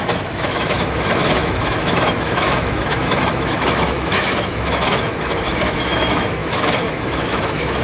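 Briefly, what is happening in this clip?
Gear hobbing machine cutting teeth into a stack of steel motorcycle sprocket blanks: a steady mechanical running noise with frequent sharp clicks as the cutter bites.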